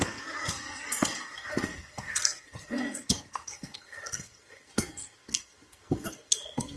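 Footsteps and scuffs on a dirt hiking trail, irregular at about two a second, with rustling from the phone being carried.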